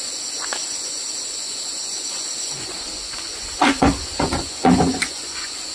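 Insects chirring steadily in a high, even chorus, one of their tones dropping out about halfway through. A little past the middle comes a quick cluster of sharp knocks and clatter, the loudest sounds here.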